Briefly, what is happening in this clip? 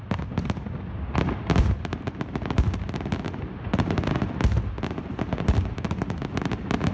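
Fireworks display firing a rapid, unbroken barrage.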